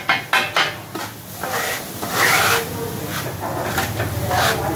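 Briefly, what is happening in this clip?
Kothu parotta being chopped on a flat iron griddle with a steel blade-spatula.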